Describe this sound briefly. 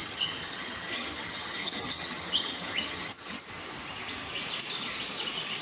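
Morning chorus of birds: many rapid, high-pitched chirps and twitters overlapping without pause, with scattered short downward-slurred whistles.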